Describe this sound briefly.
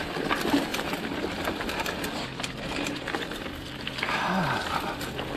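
Mountain bike rolling down a rough dirt trail: tyres crunching over dirt and stones, with the bike rattling and clicking over the bumps.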